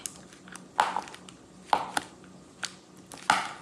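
Diamond-painting drill pen tapping as it picks up resin drills and presses them onto the sticky canvas: three sharp taps with fainter clicks between.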